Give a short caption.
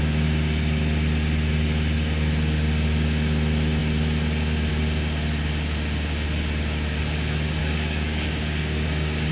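Piston engine and propeller of a single-engine light aircraft running steadily in cruise, heard from inside the cabin as a constant low drone.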